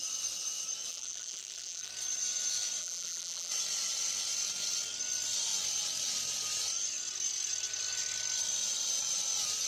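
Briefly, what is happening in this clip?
Cordless angle grinder running continuously, grinding down the concrete benching inside a manhole to widen a narrowed drain channel. Its pitch wavers as the disc is pressed into the surface.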